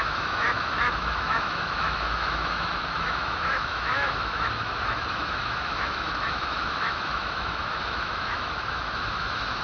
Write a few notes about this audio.
kleiner stadtteich mit enten und wasserfontäne im wind, morgens, soundmap nrw - social ambiences/ in & outdoor nearfield recordings